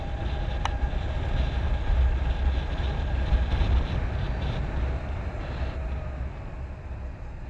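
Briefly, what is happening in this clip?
Harley-Davidson LiveWire electric motorcycle riding at speed: a steady high whine from its electric drive over heavy wind buffeting.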